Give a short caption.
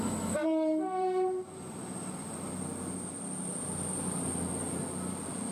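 A CrossCountry Voyager diesel-electric multiple unit runs along the platform with a steady engine hum.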